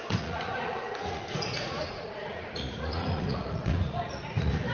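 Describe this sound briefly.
Volleyball match noise in a gym hall: balls being struck and bouncing on the hardwood floor in short sharp knocks, mixed with indistinct voices of players calling out.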